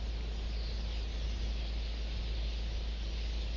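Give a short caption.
Outdoor bush ambience: a steady low rumble under a constant high-pitched hiss, with faint bird calls.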